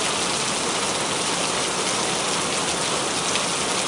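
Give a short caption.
Steady rain falling, a rain ambience recording.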